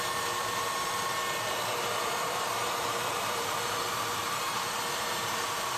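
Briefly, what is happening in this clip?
Steady rushing noise inside a jet aircraft's cockpit in flight, airflow and engine together, with a faint steady whine.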